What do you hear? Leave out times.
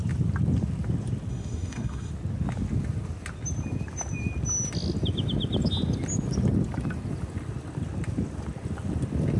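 Wind buffeting the microphone while riding a bicycle along a road: a low rumble that swells and fades.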